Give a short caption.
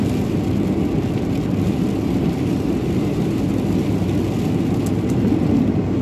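Cabin noise of a four-wheel-drive vehicle climbing a snow-covered road: the engine running under steady tyre and road noise.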